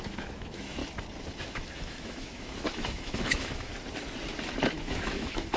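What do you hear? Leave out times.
Foes Mixer mountain bike rolling down a rocky dirt trail: wind buffeting the microphone over a steady rumble of tyres on dirt and rock, with scattered sharp clicks and rattles from the bike as it hits bumps.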